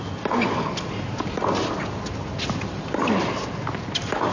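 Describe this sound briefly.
Tennis baseline rally.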